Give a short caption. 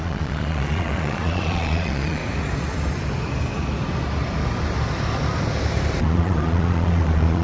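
Steady city street traffic noise, a continuous low rumble with no single event standing out.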